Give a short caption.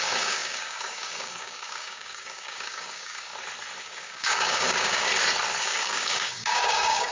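Cloth buffing wheel on a polishing spindle rubbing against a blowtorch's metal burner tube.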